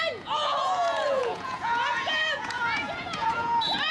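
High-pitched women's voices shouting calls during a football match, several overlapping, rising and falling in pitch throughout.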